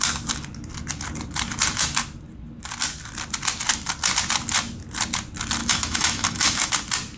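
GAN 354 M magnetic 3x3 speedcube turned rapidly one-handed: dense runs of plastic clicks and clacks as the layers snap through turns, with a brief pause about two seconds in. The cube is set up too loose and dry, so turns overshoot.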